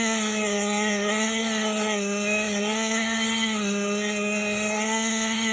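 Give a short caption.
Two-stroke chainsaw at full throttle ripping lengthwise through a large pine log.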